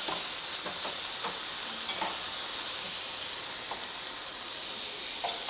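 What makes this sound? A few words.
frying pan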